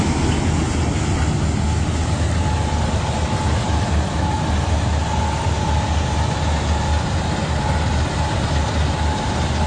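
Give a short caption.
Malkit combine harvester running steadily while harvesting wheat: a constant diesel drone under loud machine noise, with a steady high whine.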